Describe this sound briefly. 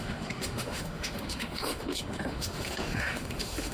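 Close-up eating sounds: noodles being slurped and food chewed.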